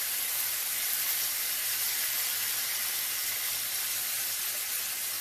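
Cubed, seasoned carne asada beef and garlic cloves sizzling steadily in oil in a frying pan, with a low steady hum underneath.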